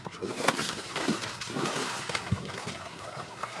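Water splashing and sloshing at the shoreline as a hooked lake trout is scooped into a landing net, in irregular bursts that grow busier about half a second in.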